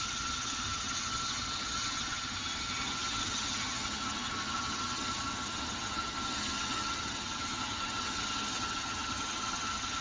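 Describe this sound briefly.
Band sawmill running steadily without cutting, its drive motor and free-running blade giving a constant hum with a steady high tone over it.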